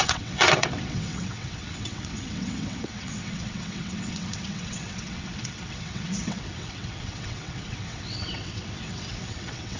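Two sharp cracks about half a second apart near the start, the second ringing briefly, then quiet outdoor background with faint bird chirps.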